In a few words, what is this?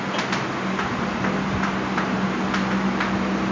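chalk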